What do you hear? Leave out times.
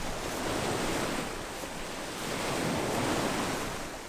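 Sea waves washing onto the shore.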